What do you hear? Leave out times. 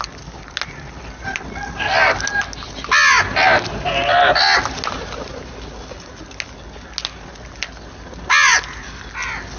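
A flock of house crows cawing, with harsh calls coming in bunches of several at a time and quieter gaps between them.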